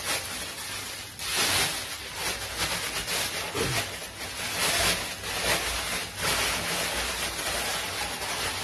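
Thin white plastic bag rustling and crinkling in uneven bursts as its knot is untied and it is pulled open around a wad of soaked, fermented ketapang (Indian almond) leaves.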